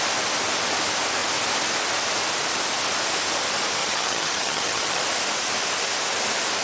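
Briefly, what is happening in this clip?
Steady rush of a fast-flowing creek running high and muddy.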